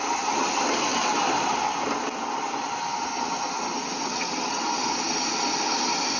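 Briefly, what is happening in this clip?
Drill press drilling through a plywood template into steel plate. A few knocks come first.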